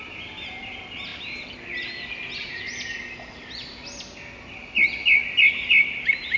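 Birds chirping and singing steadily, with a run of louder, quick chirps about four and a half seconds in.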